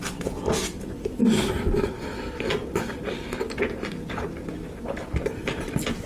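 Close-miked chewing of a mouthful of sushi roll: faint, scattered wet mouth clicks and smacks, with a louder click about one and a half seconds in.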